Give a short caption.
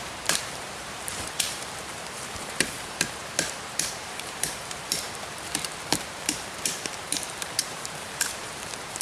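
Fixed-blade knife slicing through thin dead dry branches with quick swinging cuts.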